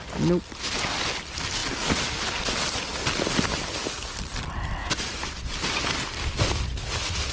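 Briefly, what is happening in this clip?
Plastic garbage bags rustling and crinkling as gloved hands rummage through a wheelie bin, with a steady run of small crackles and knocks.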